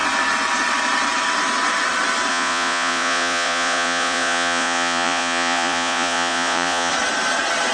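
Homelite 12-amp corded electric chainsaw cutting through a hardwood log, its motor and chain running at a steady pitch without bogging down under the load. Near the end the pitch rises briefly and then falls off as the motor winds down.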